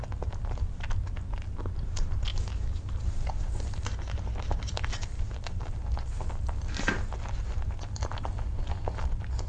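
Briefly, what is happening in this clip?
Close-miked mouth sounds of someone biting into and chewing cream puffs topped with cream and blueberries: irregular soft smacks and small crunches scattered throughout, over a steady low hum.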